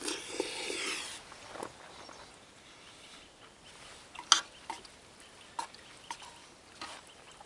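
Close-up eating sounds of doenjang noodle soup: a noisy slurp of noodles about half a second in, then chewing with a scattering of short, sharp clicks.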